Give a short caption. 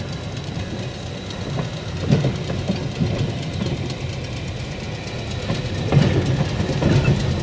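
San Francisco Municipal Railway streetcar 178 rolling slowly along its track, its wheels clicking and knocking over rail joints, the knocks coming more often and louder as it draws close.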